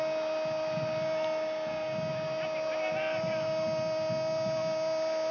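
A steady hum at one unchanging pitch with overtones, over a faint low rumble that pulses about twice a second.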